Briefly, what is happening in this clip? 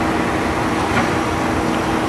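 Fortuna universal ID/OD grinder running with its OD grinding wheel motor and hydraulics on: a steady, quiet hum with a steady low tone.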